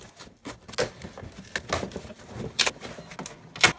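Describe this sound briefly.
Cardboard box being torn open by hand: a string of sharp rips and crinkles.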